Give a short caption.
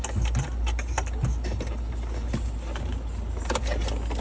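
Hands working a thin wire down behind a Toyota 4Runner's plastic center-console trim: scattered light clicks, taps and rustles of plastic and wire, over a low steady hum.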